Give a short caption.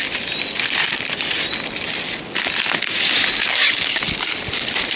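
Plastic packing stretch film being pulled off a handheld roll and wound around a bundle of newspapers, the film and paper crinkling and rustling in irregular bursts.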